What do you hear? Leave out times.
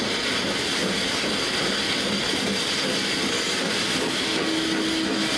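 Two steam tank locomotives, SECR P class 323 Bluebell and LB&SCR Terrier 55 Stepney, pulling slowly away from a station.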